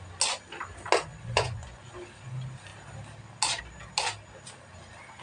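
Metal utensil knocking and scraping against a wok while breaking up noodles as they fry: irregular sharp clicks, the loudest about a second apart.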